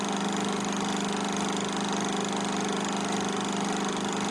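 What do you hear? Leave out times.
Steady machine hum, even and unchanging, made of several pitched tones with the strongest low down.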